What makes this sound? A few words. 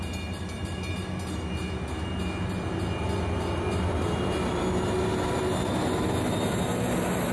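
freight train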